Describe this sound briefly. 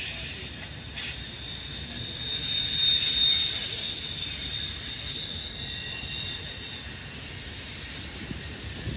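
Double-stack intermodal container cars rolling past in a steady low rumble of wheels on rail.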